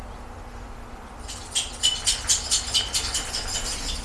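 Solder melting onto a connector pin under a soldering iron, with quick, faint crackles and pops of flux boiling off. They start about one and a half seconds in, over a low steady hum.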